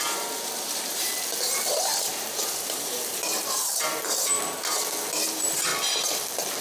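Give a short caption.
Chopped onions and tomatoes sizzling in oil in a wok while a metal spatula stirs and scrapes the pan in irregular strokes, each scrape giving a short metallic ring.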